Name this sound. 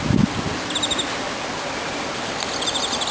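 outdoor ambience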